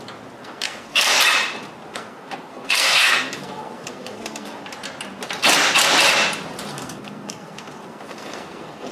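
Hand tools working on the bare cylinder head while the camshafts are freed for removal: three short rasping bursts about two seconds apart, with light metal clicks and clinks between.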